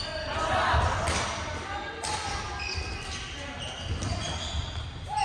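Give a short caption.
Badminton play in an echoing gymnasium: racket strikes on shuttlecocks, many short high squeaks of court shoes on the wooden floor, and dull thuds of footfalls, with players' voices.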